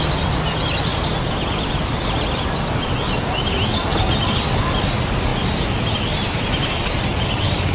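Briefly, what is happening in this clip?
Woodland ambience: steady outdoor background noise, with small birds chirping high and often in the background.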